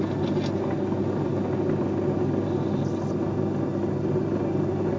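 Small metal-turning lathe running with a steady hum while a parting tool is fed in by hand to cut a pin off a steel hex bar, with faint high cutting noises a couple of times.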